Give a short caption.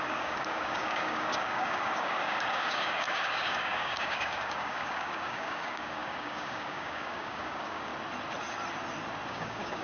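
Steady outdoor rushing noise, loudest early on and slowly easing.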